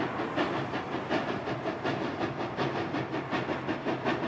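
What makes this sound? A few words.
steam locomotive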